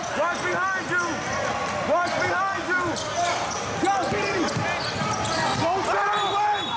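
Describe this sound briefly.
Youth basketball game sounds in a large gym: a basketball bouncing on the hardwood court amid continual overlapping shouting from players and spectators, with a few brief high-pitched squeaks or calls cutting through.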